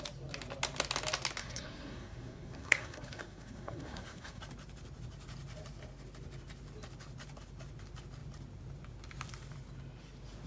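Foil sachet of coconut cream powder crinkling as it is handled, in a crackly burst of about a second and a half near the start, with one sharp click about two and a half seconds in and a few faint crinkles near the end.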